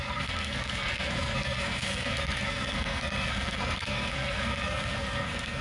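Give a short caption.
Water rushing and refilling in a toilet after a flush, a steady hiss of running water. Now and then the foil booster pack crinkles as fingers work at it.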